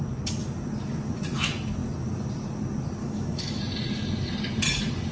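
A metal spoon clinking and scraping against a stone mortar: a few sharp clinks, the loudest about four and a half seconds in, with a short scratchy scrape just before it, over a steady low hum.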